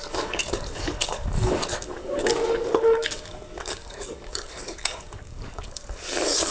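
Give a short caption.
Close-up eating: a person biting into and chewing a lettuce-wrapped piece of fried salmon, with many crisp crunches and wet mouth sounds.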